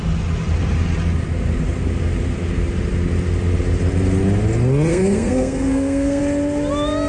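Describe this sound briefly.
Car engine running steadily.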